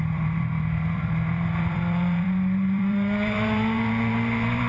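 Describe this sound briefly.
BMW R1200S boxer-twin engine running hard on track, its pitch rising and falling as it accelerates and eases through corners.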